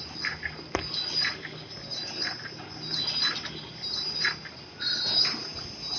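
Medical-glove flow-wrap packing machine running: a steady motor hum with a short, high-pitched squeak repeating about once a second as it cycles, and one sharp click just over half a second in.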